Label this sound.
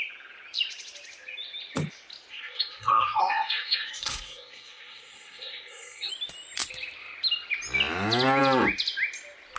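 cow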